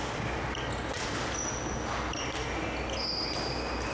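A badminton racket strikes a shuttlecock with one sharp crack about a second in. Sneakers squeak briefly several times on the wooden court floor, with a few lighter taps.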